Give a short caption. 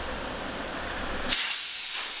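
Compressed air rushing into a car tyre through an air chuck on the valve stem, with a low rumble underneath.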